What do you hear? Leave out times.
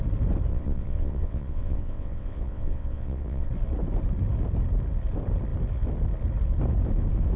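Wind buffeting the microphone of a bike-mounted Cycliq camera on a moving bicycle.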